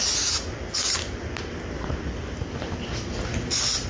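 Aerosol spray-paint can sprayed in short bursts: three quick hisses, one at the start, one about a second in and one near the end, with pauses between.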